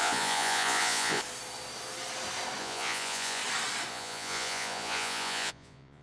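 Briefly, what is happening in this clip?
A vacuum cleaner running steadily, its noise swelling and fading as it is moved about, with a few sharp knocks along the way.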